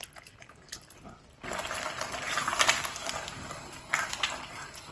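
Cooked tomatoes being mashed and stirred in a nonstick frying pan: a few faint clicks of the utensil against the pan, then from about a second and a half in a faint, steady wet squelching and scraping of the thick sauce with occasional light taps.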